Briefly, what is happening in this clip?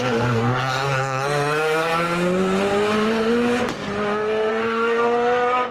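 Peugeot 206 rally car's four-cylinder petrol engine revving hard through the gears.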